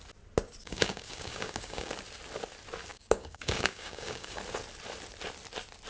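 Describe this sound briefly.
Molded blocks of gym chalk crushed and crumbled between the fingers.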